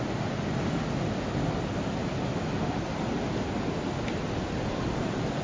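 Heavy rain pouring down in a steady, loud, even hiss, with one faint tick partway through.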